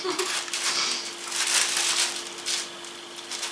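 Mouth sounds of chewing pizza, with the handling of a cardboard pizza box as a slice is pulled away, in a few short rustling bursts over a faint steady hum.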